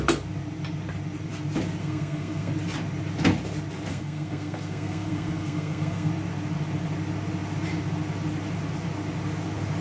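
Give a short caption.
Kitchen clatter: bowls, cans and utensils knocked and set down now and then, over a steady low mechanical hum from a kitchen appliance.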